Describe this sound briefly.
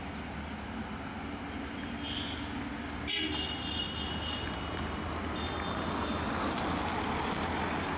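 Traffic on a hill hairpin road: cars, motorbikes and a concrete mixer truck running past, with short vehicle horn toots.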